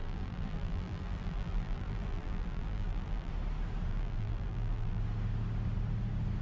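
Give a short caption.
Isuzu Erga city bus driving on a wet road, heard from inside the cab: a steady engine hum under the hiss of tyres on the wet road.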